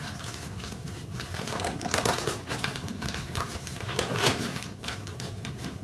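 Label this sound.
plastic bag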